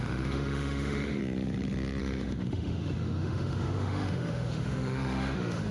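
Pit bike engine running hard in a race, its pitch climbing and dropping repeatedly as the throttle is worked.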